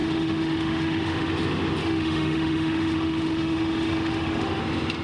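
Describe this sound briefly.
Kubota DC-35 rice combine harvester running steadily as it drives through the paddy cutting and threshing rice.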